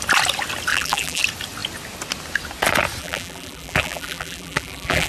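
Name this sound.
water splashing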